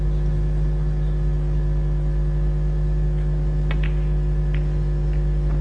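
Steady electrical mains hum in the recording. About three and a half seconds in come a few faint clicks of snooker balls: the cue tip striking the cue ball and the cue ball hitting an object ball, then a couple more light ball clicks.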